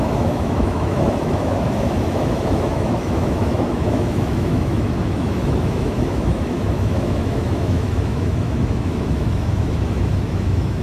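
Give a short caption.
Passenger train running, heard from inside an open-windowed carriage: a steady rumble and clatter of the wheels on the track. It eases gradually as the train slows into a station.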